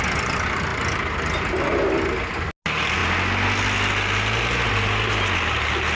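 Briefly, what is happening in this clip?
Eicher 5660 tractor engine running at road speed, heard from the seat with wind and road noise.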